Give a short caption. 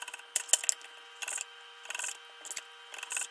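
Knife slicing raw steak into strips on a bamboo cutting board: quick, irregular knocks and scrapes of the blade against the wood, over a faint steady hum.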